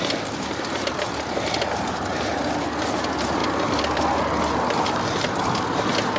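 Wind rushing over the microphone and tyre noise on asphalt while riding a road bicycle, a steady rush with a few scattered light ticks.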